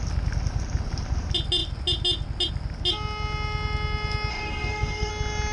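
A vehicle horn gives five short toots about a second in, then one long, steady blast that lasts several seconds. Under it runs the motorcycle's steady low rumble.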